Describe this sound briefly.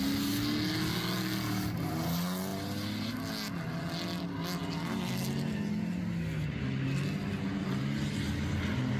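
Two drift cars sliding in tandem, their engines revving up and down in pitch as the drivers work the throttle. The engine notes overlap, over the hiss and squeal of tyres spinning and sliding on the asphalt.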